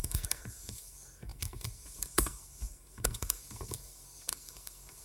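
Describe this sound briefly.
Typing on a computer keyboard: runs of sharp keystrokes in several short bursts.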